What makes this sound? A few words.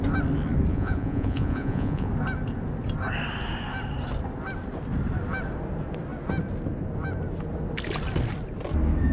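goose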